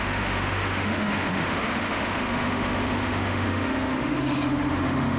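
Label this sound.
vehicle engine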